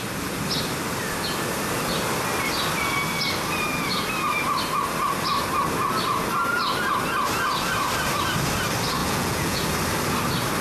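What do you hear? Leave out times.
Birds calling at the seashore.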